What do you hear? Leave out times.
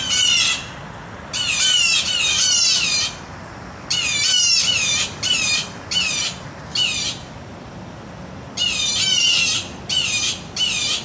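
Blue jays giving repeated alarm calls in runs of several calls, with short pauses between runs. The jays are raising the alarm at a rat snake.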